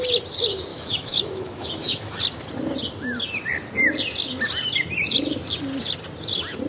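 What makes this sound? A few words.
birds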